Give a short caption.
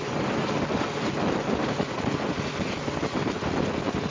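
E-2D Advanced Hawkeye's twin turboprop engines running on the carrier deck, propellers turning, a steady pitched drone.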